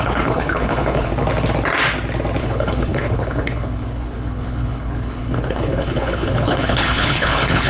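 Water in an acrylic gas-mask bong bubbling as smoke is pulled through it, a rapid gurgle. A sharp click comes about one and a half seconds in. The bubbling eases, then picks up again near the end.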